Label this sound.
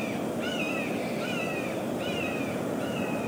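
bird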